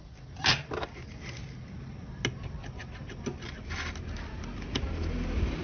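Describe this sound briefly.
Small metal repair tools and phone parts handled on a wooden table: light clicking and clatter, with two short rattling scrapes and two sharp clicks as a precision screwdriver and tweezers are set down and parts are lifted out.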